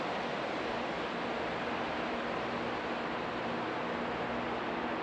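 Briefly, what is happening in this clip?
Seoul subway electric trains running past station platforms: a steady rumble of steel wheels on rail.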